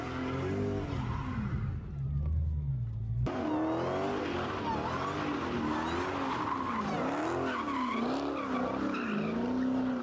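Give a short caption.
Dodge Hellcat's supercharged V8 revving up and down in quick repeated sweeps, with tyres squealing, as in drifting or donuts.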